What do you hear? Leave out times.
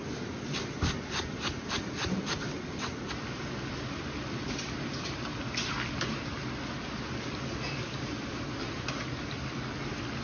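Chinese cleaver finely slicing long green onions on a cutting board.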